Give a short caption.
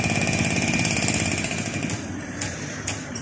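A motorised power tool running loudly with a steady high whine.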